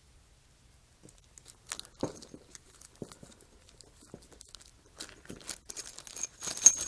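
Clear plastic bag crinkling and tearing as a packet of leather stamping tools is opened by hand, with scattered small clicks. The crinkling grows busier and is loudest about six and a half seconds in.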